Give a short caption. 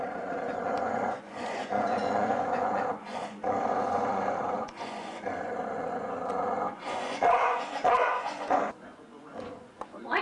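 A dog vocalizing: a run of short barking calls.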